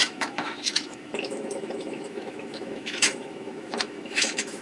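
A large knife cutting through a chocolate-glazed layered cake with a shortcrust base, sitting in a metal baking tray: faint, irregular clicks as the blade goes through.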